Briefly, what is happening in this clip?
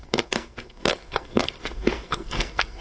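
Close-miked ASMR eating sounds.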